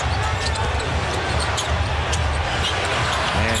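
Arena sound of live basketball play: a basketball dribbled on the hardwood court, with short sharp hits scattered through a steady murmur of crowd and hall noise.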